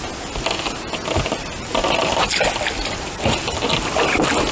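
Water splashing and pattering at a boat's side as a hooked longnose gar is netted, with two sharp knocks on the boat about a second apart near the end.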